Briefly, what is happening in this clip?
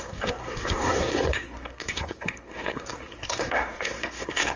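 Several people eating at a table: chewing and biting, with scattered short clicks of chopsticks and spoons against ceramic bowls.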